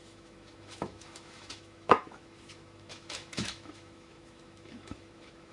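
Solid lotion bars being pushed out of a silicone mould and handled on a paper-covered worktop: a few scattered soft knocks and rustles, the sharpest about two seconds in.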